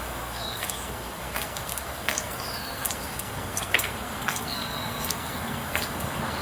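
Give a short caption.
Small bird-bath fountain splashing and dripping, with scattered sharp drip-like clicks. Several short, falling bird chirps are heard over it.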